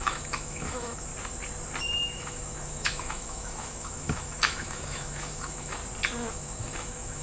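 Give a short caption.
Close-miked eating sounds: chewing fried chicken liver and fried noodles eaten by hand, with small wet mouth clicks and lip smacks scattered throughout. A steady high hiss runs underneath.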